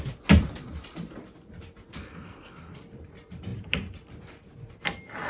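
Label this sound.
cordless drill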